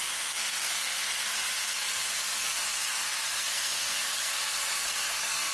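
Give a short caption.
Air-powered 3M Dynamic Mixing body filler gun running steadily, a loud hiss with a steady whine, as it pushes mixed filler and hardener out through its mixing tip.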